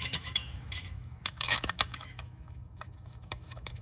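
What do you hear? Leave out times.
Small metal clicks, taps and scrapes as bolts are handled and hand-threaded into a neutral safety switch on a transmission case.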